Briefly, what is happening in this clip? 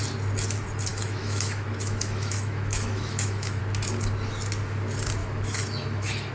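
A hilsa being scaled with a handheld metal fish scaler.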